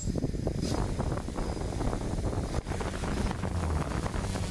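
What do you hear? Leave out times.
A quadcopter's motors and propellers running close to its onboard camera.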